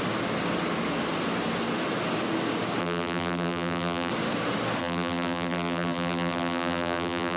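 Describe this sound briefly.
Steady machinery drone of a production floor.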